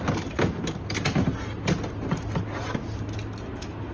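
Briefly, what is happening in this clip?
Clicks and clatter of small objects being handled and rummaged through.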